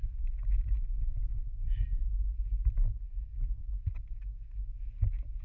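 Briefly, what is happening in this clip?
Low rumble of wind and handling noise on a GoPro's microphone, broken by scattered knocks and scrapes from shoes and hands on rock and from gripping the camera pole during a boulder scramble.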